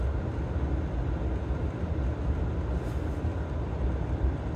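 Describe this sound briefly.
Steady low background rumble with no clear events, of the kind a vehicle or wind on the microphone makes.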